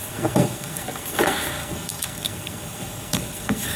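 Scattered clicks and light knocks of small parts and a nut driver being handled on a chainsaw's air filter housing, the loudest about half a second in.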